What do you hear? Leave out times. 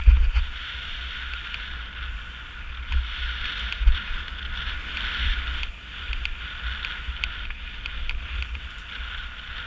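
Mountain bike riding a gravel forest trail: steady tyre noise on the gravel and the bike rattling over bumps, with wind rumbling on the microphone. Three louder rumbling stretches.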